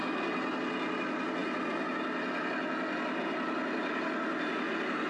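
1/16-scale remote-control Leopard 2A6 tank driving and turning on a wooden floor, giving a steady, loud engine-like drone from its drive and sound system.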